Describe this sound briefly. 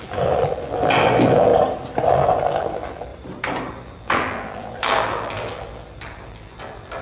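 A Fox-body Mustang door being worked by hand at its latch and hinges. Sharp metal clunks and clicks come throughout.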